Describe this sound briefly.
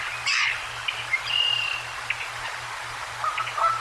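Wild birds calling.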